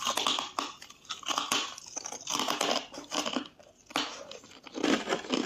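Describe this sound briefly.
Close-up crunching of hard, frost-coated ice being bitten and chewed: a dense run of sharp cracks and crunches, broken by a few short pauses between bites.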